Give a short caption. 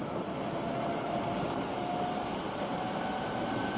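Kobe City Subway 3000 series train (Hitachi GTO VVVF inverter) under way, its drive whine climbing slowly and steadily in pitch as the train gathers speed.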